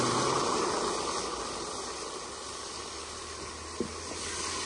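Hot oil and fried onions sizzling hard in an aluminium cooking pot, the hiss loudest at first and slowly dying down.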